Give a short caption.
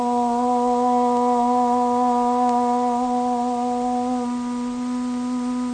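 A woman chanting one long "Om".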